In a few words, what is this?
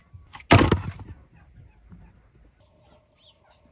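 chicken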